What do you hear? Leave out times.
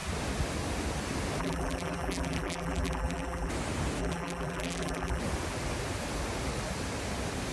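Multnomah Falls in heavy flood flow after a big rainstorm: a loud, steady rush of falling water crashing into its plunge pool.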